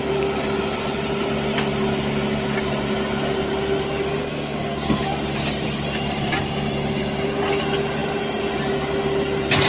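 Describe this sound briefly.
JCB JS140 tracked excavator's diesel engine running steadily under load, with a steady hydraulic whine.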